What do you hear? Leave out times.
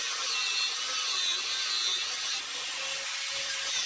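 Parkside PWS 125 E4 angle grinder with a cut-off disc cutting through a steel bar.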